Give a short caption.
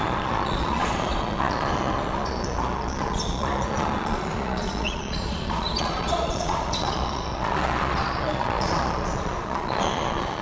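Small rubber handball repeatedly smacked against the wall and bouncing off the floor during a rally, sharp smacks scattered through the whole stretch and echoing in the hall. Short high squeaks of sneakers on the court floor come in between.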